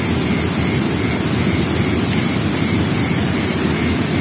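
River water rushing steadily, a dense low rumble. Faint steady high tones and a soft chirp repeating about twice a second sit above it.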